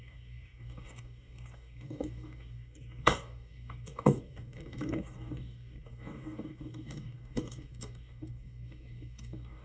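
Small taps and clicks of hands handling planner pages and stickers, with two sharper clicks about three and four seconds in, over a steady low hum.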